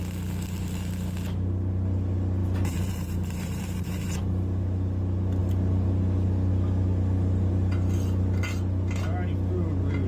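Self-shielded flux-cored arc welding with Innershield NR-233 wire: the arc crackles and hisses for about two seconds, stops, then burns again briefly before going quiet around the middle. A steady engine drone runs underneath, and sharp metallic ticks and clinks come near the end.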